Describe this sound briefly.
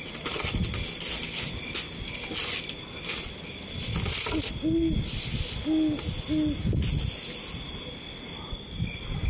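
Objects being handled and set down on a wooden table, with packets rustling and several sharp knocks, over the steady pulsing chirp of night insects.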